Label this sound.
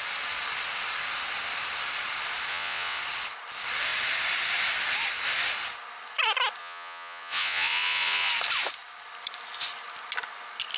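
rotary tool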